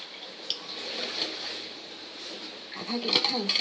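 Metal spoon stirring a drink in a ceramic cup, giving a few faint clinks over a steady hiss, heard as played back through a screen's speaker. A voice starts speaking near the end.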